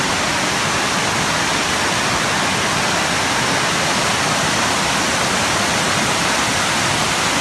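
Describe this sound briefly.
Water rushing over a waterfall's broad, shallow rock cascades: a steady, even rush.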